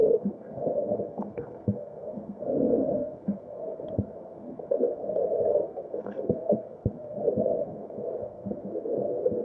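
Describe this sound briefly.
Muffled underwater sound picked up through a camera's waterproof housing.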